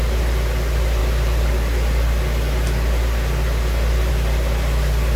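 Steady low hum with a faint even hiss, unchanging throughout.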